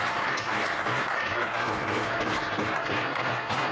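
Members of a legislative chamber applauding: a dense, steady patter of many hands clapping.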